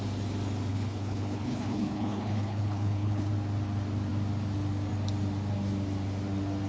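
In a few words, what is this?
lawn mower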